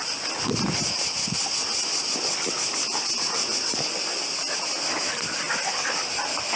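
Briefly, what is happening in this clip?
A steady, high, pulsing chorus of insects.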